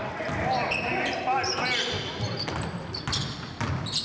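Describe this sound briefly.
Basketball game sounds in a large gym: a ball bouncing on the hardwood floor with players' voices and shouts carrying around the hall throughout.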